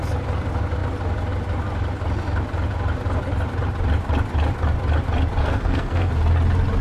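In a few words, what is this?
truck engine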